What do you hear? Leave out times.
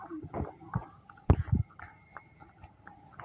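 A road vehicle passes close by.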